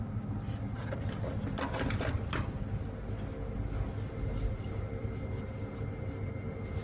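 A quick run of sharp plastic clicks and knocks a little over one and a half seconds in, as the removed plastic hydraulic block of the boiler is handled and lifted. Low room noise with a faint steady high tone surrounds it.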